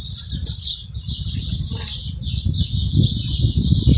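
Songbirds chirping continuously over a steady low rumble, with a faint click about two seconds in.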